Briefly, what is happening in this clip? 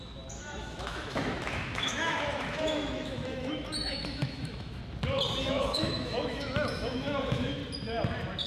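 Basketball game on a gym's hardwood court: the ball bouncing as players dribble and move it up the court, under continuous indistinct shouting from players and spectators that echoes in the large hall.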